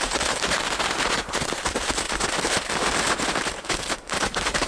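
Snow crunching underfoot as it is trampled down, a dense irregular run of crackly crunches that thins briefly a little past the middle.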